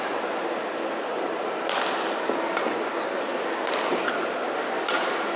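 Badminton rally heard faintly: sharp clicks of rackets striking the shuttlecock, three clear hits about two seconds and then just over a second apart, with a few weaker ticks between, over a low murmur of the hall.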